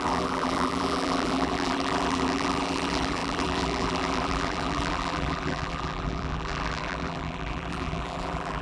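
A pack of Rotax Mini Max 125cc two-stroke racing karts running together at race pace. Several engines at different pitches overlap, rising and falling as the karts brake and accelerate.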